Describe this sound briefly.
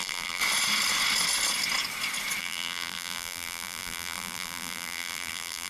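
Drift trike rolling down an asphalt road.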